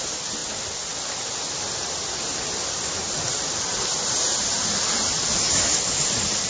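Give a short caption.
Ocean surf.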